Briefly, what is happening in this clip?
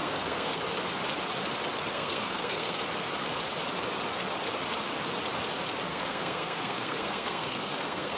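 Steady rain falling: an even, continuous hiss of dense drops with no pauses or changes in strength.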